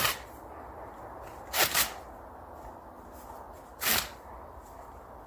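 A hand blade cutting strokes into a piece of firewood, splitting off kindling: four short scraping strokes, one near the start, a quick pair about one and a half seconds in and one more a couple of seconds later, over a steady low rumble.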